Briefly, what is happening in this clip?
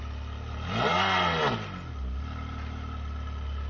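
Ferrari V8 engine idling steadily.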